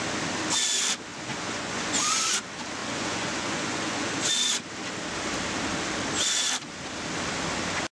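Cordless drill driving screws into plywood in four short high whines, about two seconds apart, over a steady hiss. The sound cuts off to silence about seven and a half seconds in.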